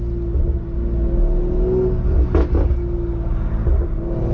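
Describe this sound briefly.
BMW M340i's turbocharged inline-six through an aftermarket catback exhaust with downpipe and stage 2 tune, heard from inside the cabin: a low exhaust drone broken by sharp pops and crackles.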